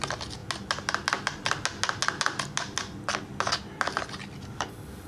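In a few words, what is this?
spoon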